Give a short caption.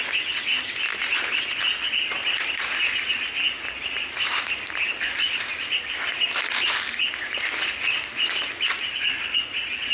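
Birds chirping in rural tree cover, over a steady high-pitched drone, with scattered short sharp clicks.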